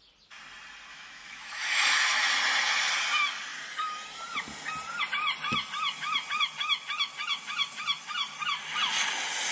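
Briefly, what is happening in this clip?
Field recording of the sea: waves washing in, three swells of surf.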